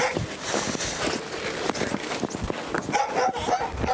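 Footsteps crunching on hard-frozen snow, with an animal's high whining call near the end.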